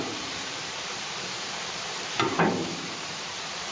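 Elk smash burger patties sizzling steadily on a hot Blackstone steel griddle top. There is a sharp click at the start and a short pitched sound about two and a half seconds in.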